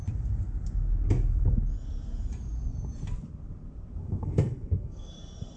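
Brake bleeding on a 2013 Mazdaspeed3 with the brake pedal being pumped: a short high squeak and a sharp knock, repeating about every two and a half seconds in time with the pedal strokes.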